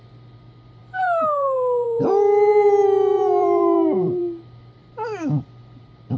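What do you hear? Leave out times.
A basset hound howling.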